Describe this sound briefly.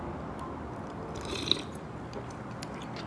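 Thin plastic bag crinkling and rustling as it is opened and handled, with several sharp clicks as a clear plastic lid is pried off a paper cup.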